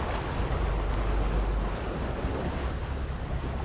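Balboa Island auto ferry's engine running with a deep low rumble under a steady rush of churning water and wind; the rumble eases a little about halfway through as the ferry closes on its landing.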